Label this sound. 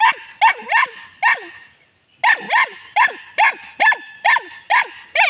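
dog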